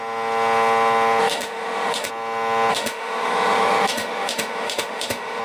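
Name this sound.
nail gun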